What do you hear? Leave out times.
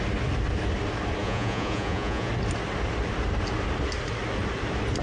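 Steady hiss and low rumble of background noise, like a fan or air conditioning running.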